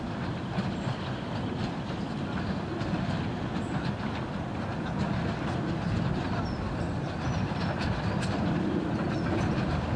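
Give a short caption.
Quarry Hunslet 0-4-0 tank steam locomotive working a train toward the listener.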